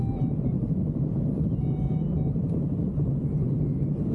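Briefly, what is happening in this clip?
Wind rushing over the microphone in flight, a loud steady rumble.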